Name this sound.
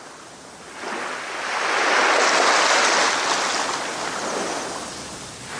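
ocean waves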